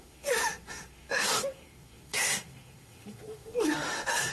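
A woman sobbing: about five gasping, breathy sobs, some with a short falling cry.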